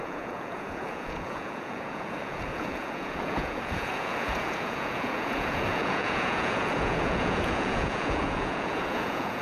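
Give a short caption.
Whitewater river rapids rushing, heard close up from a kayak running them.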